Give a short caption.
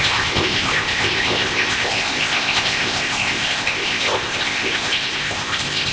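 Water running from a tap into a bathtub, a steady, even rush.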